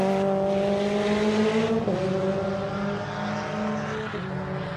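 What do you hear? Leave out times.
Turbocharged 2.0-litre four-cylinder of a tuned, roughly 500 hp Lancia Delta HF Integrale under hard acceleration. The revs climb and drop again and again through gear changes.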